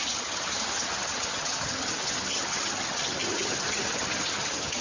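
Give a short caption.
Heavy rain falling steadily, with many drops splashing onto a wet paved floor and into puddles.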